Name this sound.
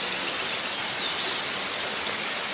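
cardinal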